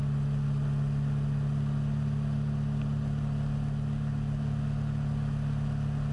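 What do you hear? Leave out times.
Steady drone of an aircraft's engine in flight, with rushing air.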